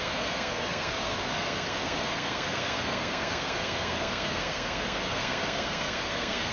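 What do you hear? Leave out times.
Heavy monsoon rain pouring steadily onto standing floodwater, a dense, even hiss of splashing drops.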